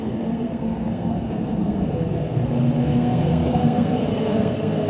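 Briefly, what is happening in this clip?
Race-car engines running in the pit lane, a steady hum that rises and falls slightly in pitch.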